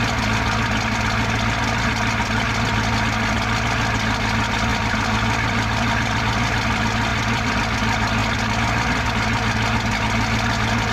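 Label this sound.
car engine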